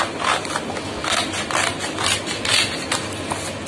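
Scissors snipping through a paper transfer sheet: a series of short, faint cuts as a piece is roughly trimmed out of the sheet.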